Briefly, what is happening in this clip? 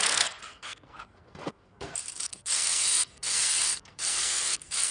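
Ratchet wrench being worked on bolts in an engine block: a few separate strokes.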